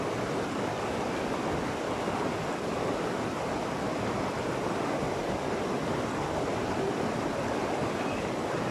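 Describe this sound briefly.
Steady rushing of a small waterfall pouring over boulders in a rocky forest stream.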